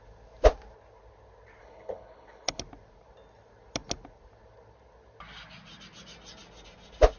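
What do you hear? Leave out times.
A hand-held block scraping and rubbing across a stainless-steel cleaver blade, with several sharp clicks and knocks of the block against the metal.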